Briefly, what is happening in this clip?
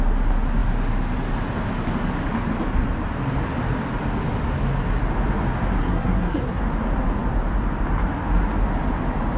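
Road traffic on a city street.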